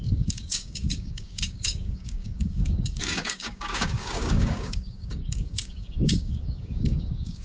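Wind buffeting the microphone in a low rumble, over scattered sharp clicks and rustling as a Helsport Nordmarka 2 tent's nylon fabric and poles are handled during pitching, with a longer burst of rustling about three and a half seconds in.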